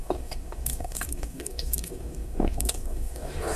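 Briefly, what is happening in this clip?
Close-miked chewing of a mouthful of lasagna, with many short wet mouth clicks and smacks scattered throughout.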